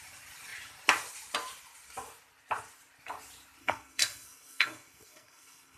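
A metal spoon stirring tuber slices frying in oil in a small wok, striking and scraping the pan in about eight sharp clinks at an uneven pace, over a faint sizzle of frying oil.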